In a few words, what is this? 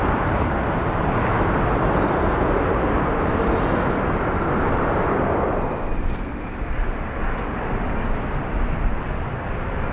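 jet airliner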